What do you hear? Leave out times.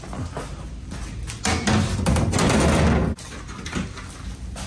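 Clattering and scraping of an aluminum bench top and a plastic hatch being handled, ending in several thumps and scrapes as the plastic hatch is set down into the freshly cut opening.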